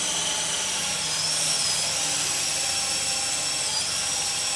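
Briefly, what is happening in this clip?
Coaxial RC helicopter's twin electric motors and rotors whining as it lifts off and flies.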